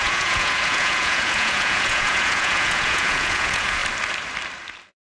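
Audience applauding steadily, thinning out about four seconds in and then cutting off suddenly.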